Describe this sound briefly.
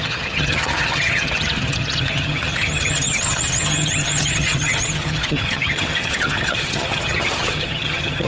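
Banana leaves crinkling and rustling under the hands as a leaf parcel is folded and tied, small dry crackles throughout.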